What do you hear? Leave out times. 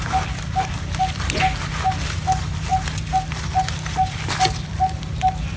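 A knife cutting an eel on a bed of leaves, with a few sharp clicks of the blade.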